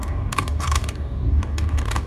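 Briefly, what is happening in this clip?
3x3 Latch Cube twisty puzzle being turned to scramble it.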